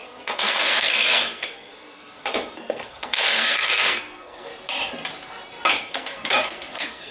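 Cordless impact wrench running lug nuts onto a wheel in two bursts of about a second each, then a scatter of sharp metallic clicks and clinks.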